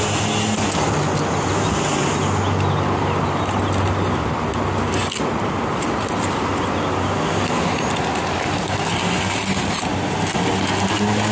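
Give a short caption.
Scattered clicks and crinkles of blue painter's tape being torn off a roll and pressed onto a car's grille trim, over a faint low drone.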